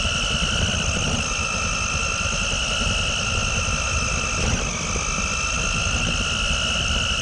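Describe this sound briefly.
RC buggy driving, heard from a camera mounted on it: its motor and gears give a steady high whine over a low rumble of tyres on pavement and wind.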